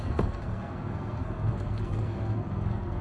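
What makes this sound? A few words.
engine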